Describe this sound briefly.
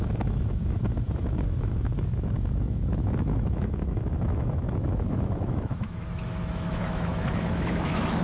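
Heavy wind buffeting on the microphone and rushing water from a Robalo 222 center-console boat running at speed, with the hum of its 200 hp outboard faintly underneath. The mix shifts a few times as the camera mount changes.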